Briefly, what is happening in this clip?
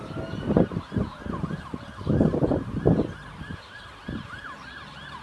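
A faint siren wailing slowly.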